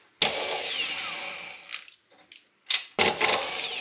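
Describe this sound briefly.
Hand tools clicking and knocking against engine-bay fittings.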